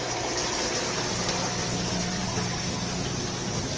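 Steady rush of running water with a low steady hum, from aquarium filtration: pumps and water flow.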